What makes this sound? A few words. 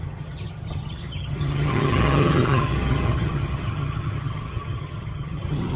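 handsaw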